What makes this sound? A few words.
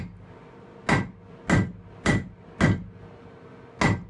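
forging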